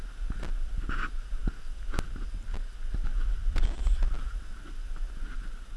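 Wind buffeting a GoPro Hero 3 Black's microphone as a steady low rumble, with scattered knocks and clicks from the wearer's footsteps on a muddy grass path.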